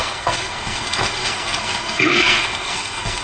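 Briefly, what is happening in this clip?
A wooden spatula stirring and scraping mashed boiled potatoes in a nonstick frying pan over a gas flame, with a low, steady sizzle of oil.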